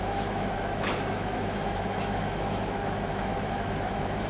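Steady mechanical hum from commercial kitchen equipment, with a single light knock about half a second in.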